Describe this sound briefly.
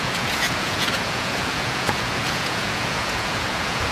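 Steady hiss of water noise, with a few sharp clicks and taps as small wooden and plastic camp gear is handled.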